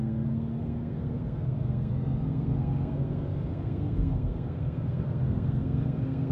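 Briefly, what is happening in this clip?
Supercharged Lexus IS200's 2.0-litre straight-six engine heard from inside the cabin at track pace, its pitch rising and falling again and again as the car accelerates and lifts, over steady road noise.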